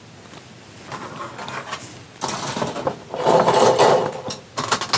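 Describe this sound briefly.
Grey plastic model-kit sprues being handled and swapped on a cutting mat.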